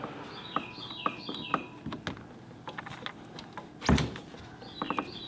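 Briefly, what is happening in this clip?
Plastic tub drain pipe and slip-joint fittings being handled and pushed together: scattered light clicks and knocks.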